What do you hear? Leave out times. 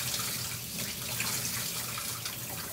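Steady rushing noise over a low hum, dipping briefly a few times.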